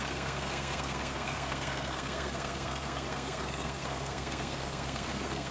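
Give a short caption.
Scania R144's 14-litre V8 diesel idling steadily.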